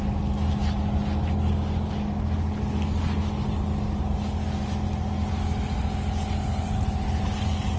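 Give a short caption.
Motorboat engine running steadily at an even pitch.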